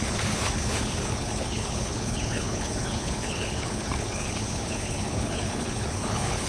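Steady, high-pitched chirring of an insect chorus, with a few faint clicks about half a second in.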